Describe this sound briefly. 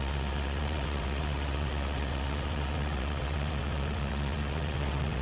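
TYM compact tractor's diesel engine running steadily at about 2000 rpm, half throttle, while its front loader is raised, curled and lowered through its full range.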